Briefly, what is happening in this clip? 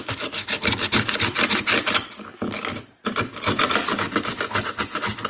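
A metal hand tool scraping dried weatherstrip foam and old adhesive out of a C4 Corvette's aluminium roof channel, in rapid, hard back-and-forth strokes. The scraping stops briefly a few times between runs of strokes.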